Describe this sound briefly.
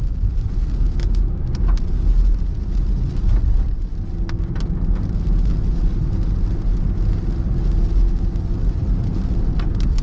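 Inside a car's cabin while driving on a wet road in rain: steady low road and engine rumble with tyre hiss, and scattered sharp taps from time to time.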